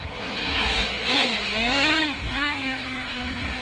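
Quadcopter camera drone flying close by, its propellers whining with a pitch that wavers up and down as it manoeuvres, then holds steady near the end.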